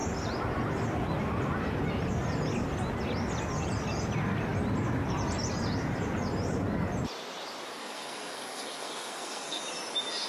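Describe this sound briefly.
Outdoor ambience with birds calling: many short whistled calls, several sliding down in pitch, over steady background noise.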